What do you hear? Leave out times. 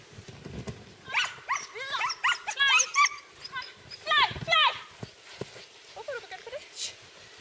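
A dog barking in several short barks while running an agility course, mixed with a handler's called commands.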